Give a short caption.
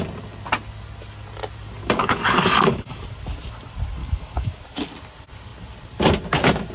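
Hard plastic panels of a compost bin knocking and clicking as they are pressed together and bolted, in irregular sharp knocks.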